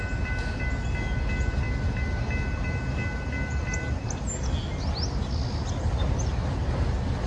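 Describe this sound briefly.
An approaching MLW RS18u diesel locomotive.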